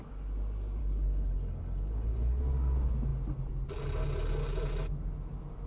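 Low, steady rumble of a car's engine and running gear heard from inside the cabin as the car moves off slowly. About four seconds in, a brighter sound with a wavering pitch cuts in for about a second.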